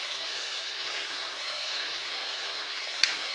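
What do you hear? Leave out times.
Whole masala-coated brinjals sizzling in oil in a kadai, a steady frying hiss.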